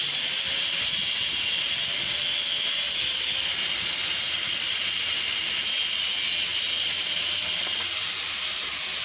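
Handheld electric power tool running at a steady high whine and hiss as it cuts through 1-inch schedule 40 PVC pipe.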